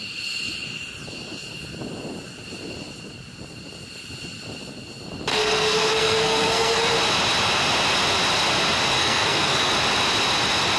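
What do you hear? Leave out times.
F-22 Raptor jet engines running: a steady jet whine with high, even tones.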